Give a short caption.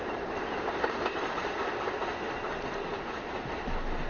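New York City subway train running steadily on the rails.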